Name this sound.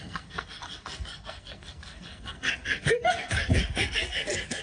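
voice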